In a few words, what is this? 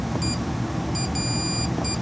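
air conditioner remote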